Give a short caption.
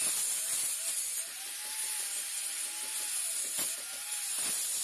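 Handheld electric wall cutter grinding a channel into brick masonry. The motor's whine sags and recovers again and again as the disc bites into the brick, over a steady gritty hiss with frequent short scrapes.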